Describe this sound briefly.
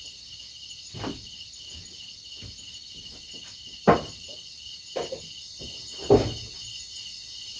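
Crickets and other night insects chirring steadily.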